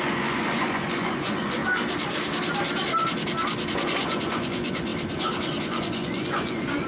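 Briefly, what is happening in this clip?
Colored pencil scratching on paper.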